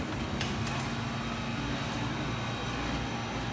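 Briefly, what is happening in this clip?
Steady low rumble of a motor vehicle engine running amid street noise, with a few light clicks. It swells briefly.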